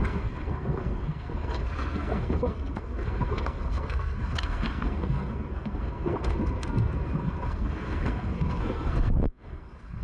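Sea water washing against shoreline rocks, with wind rumbling on the microphone and scattered small clicks and knocks. About nine seconds in, a loud low knock on the microphone is followed by a sudden drop in sound.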